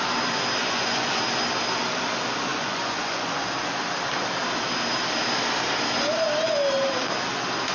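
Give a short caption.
Vacuum cleaner running steadily.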